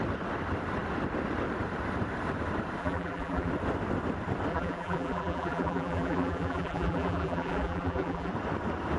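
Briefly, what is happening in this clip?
Steady rolling noise of a passenger train running at speed, with wind buffeting the microphone held out of an open coach window. A faint steady whine sits in the noise throughout.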